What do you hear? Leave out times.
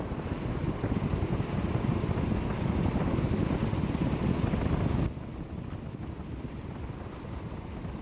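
Wind rushing over the microphone with road noise while riding a Segway GT1 electric scooter at speed.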